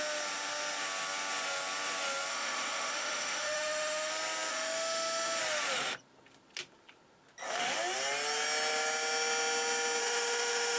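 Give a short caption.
An electric motor in a hobby metalworking workshop starts and runs steadily.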